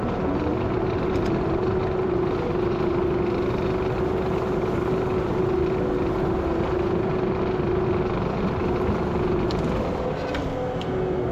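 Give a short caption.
Skid steer engine running at high revs under load, heard from the operator's seat, with a whining tone that sags in pitch and climbs back as the machine pushes brush and digs dirt.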